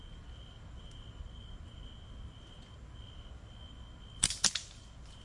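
A rubber-band slingshot is released with two sharp cracks close together about four and a half seconds in.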